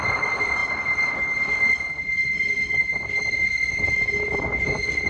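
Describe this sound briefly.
Passenger train's steel wheels squealing against the rails on a curve: one steady high whine over the rumble and clatter of the cars rolling along the track.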